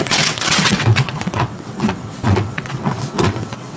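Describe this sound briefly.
Close-up handling noises of tidying a cabinet: plastic containers and packets being set down and shifted, with sharp taps and knocks at irregular intervals.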